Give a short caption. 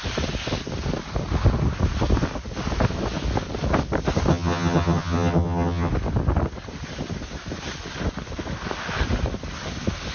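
Wind buffeting the microphone of a camera moving down a ski slope at speed, with skis hissing and scraping over soft spring snow.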